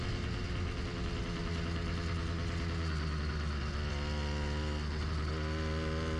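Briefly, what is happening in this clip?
80cc two-stroke motorized bicycle engine running under way, its pitch rising in several long climbs as the throttle is opened and falling back, over a steady low drone. Its carburetor has been richened one step to cure a lean mixture.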